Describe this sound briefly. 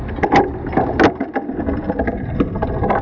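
A bicycle rattling as it rolls over pavement, picked up by a camera mounted on its handlebars, with sharp knocks from bumps.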